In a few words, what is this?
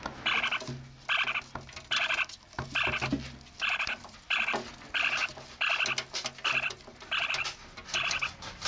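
parakeet chick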